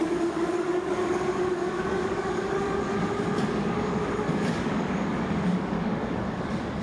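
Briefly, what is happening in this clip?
An 81-717-type metro train pulling away from the platform.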